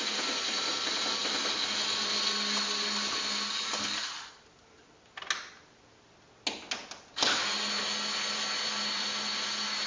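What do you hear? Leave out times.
Cordless power screwdriver backing out two screws: a few short trigger blips.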